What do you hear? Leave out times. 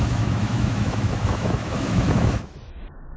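High-speed military patrol boats running flat out at close range: a steady low engine drone under rushing water and heavy wind noise on the microphone.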